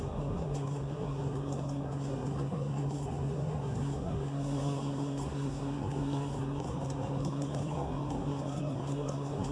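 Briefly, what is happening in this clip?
A NABI 45C-LFW articulated transit bus running, heard from inside the passenger cabin. Its Cummins Westport ISL G natural-gas engine makes a steady low drone whose pitch does not change.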